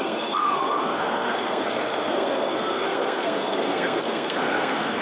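Outdoor ambience: a steady background hiss with a few short chirping bird calls, one a little louder about half a second in, over faint steady high insect tones.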